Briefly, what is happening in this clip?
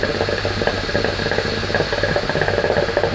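Water in a hookah base bubbling as a smoker draws hard on the hose.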